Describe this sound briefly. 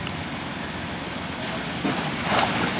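Burning car being hit with a fire hose: a steady engine running under a rushing hiss of water and flames, with a few sharp pops.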